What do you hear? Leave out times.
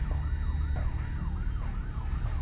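Police siren on yelp.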